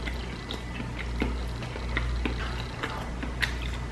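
A man chewing a mouthful of a whole grain roll pocket filled with rice, beans, corn and cheese: faint, irregular soft mouth clicks and smacks.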